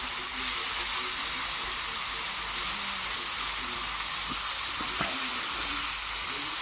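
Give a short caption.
Beef burgers and banana slices sizzling steadily in a hot frying pan. A few light clicks and scrapes come from a spatula pushing the burgers around the pan.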